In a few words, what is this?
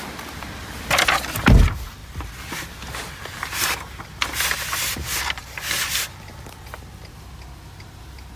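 car door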